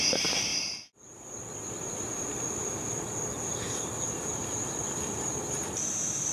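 Steady chorus of calling insects, several shrill high tones at once, cut off suddenly about a second in. It is followed by a single steady, very high insect drone that steps slightly lower about five and a half seconds in.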